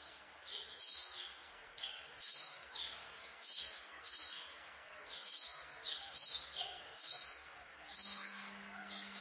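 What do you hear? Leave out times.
Sparrow chirping.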